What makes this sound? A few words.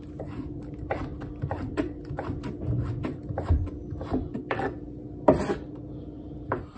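knife chopping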